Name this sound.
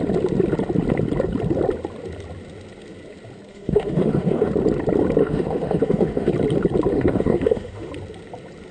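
scuba bubbles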